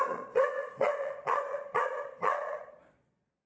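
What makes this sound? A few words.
dog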